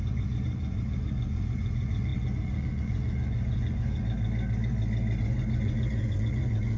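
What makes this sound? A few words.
car engine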